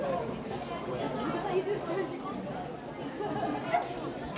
Soundscapes > Urban
Salamanca 26 May 2024 ext cafes and streets 01
People dining and talking in outdoor cafes in Salamanca, Spain in 2024. Recording device: Samsung smartphone.
outdoor-cafe, Spain, diners, Salamanca